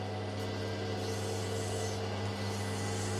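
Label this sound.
grinding wheel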